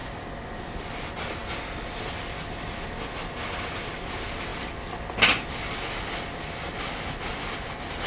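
Steady rushing background noise, broken by two brief sharp handling noises, one about five seconds in and one near the end as a plastic bag is handled.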